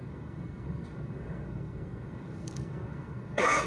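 Steady low room hum, with a couple of faint clicks about two and a half seconds in, then a short, loud cough near the end.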